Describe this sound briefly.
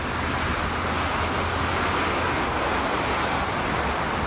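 Steady city road traffic: cars and a bus passing on a multi-lane street.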